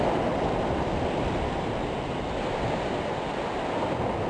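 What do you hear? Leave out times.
Storm surf: waves breaking on a rough sea with wind, a steady rushing noise that slowly fades.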